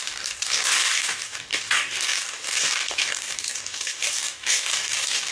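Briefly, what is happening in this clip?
Plastic postal mailer bag being handled and cut open, crinkling.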